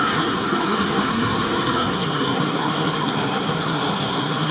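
An off-road SUV's engine running steadily as it drives slowly through a shallow river ford, with the hiss and slosh of water around it. The engine note swells a little near the end.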